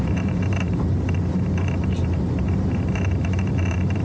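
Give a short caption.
Motorboat running steadily at cruising speed: an even, low engine drone with a steady hum, mixed with the rush of wind and water along the hull.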